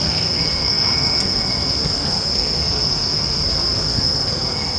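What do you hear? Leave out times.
Steady high-pitched chorus of insects.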